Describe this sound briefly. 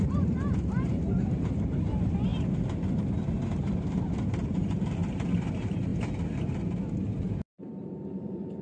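Airliner cabin noise during landing: a steady engine and airflow rumble.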